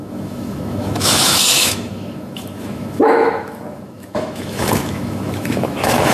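A dog barks once about two and a half seconds in. Paper towel rustles as sheets are pulled off the roll near the end.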